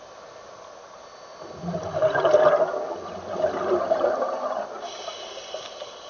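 Exhaled air bubbling out of a scuba regulator underwater: a loud gurgling rush of bubbles starting about one and a half seconds in, swelling twice over about three seconds and dying away. A faint high hiss follows near the end.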